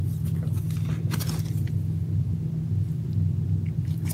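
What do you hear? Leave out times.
Gloved hands handling a trading card and its clear plastic sleeve and holder.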